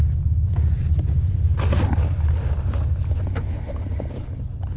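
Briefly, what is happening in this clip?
A zippered fabric backpack being opened and rummaged through by hand, with scraping and zipper sounds.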